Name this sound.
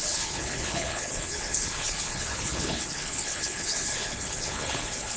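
water spray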